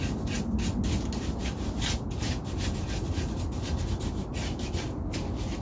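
Stiff-bristled hand brush scrubbing dust off a carved birch-wood figure, bristles scratching over the wood in rapid, repeated back-and-forth strokes.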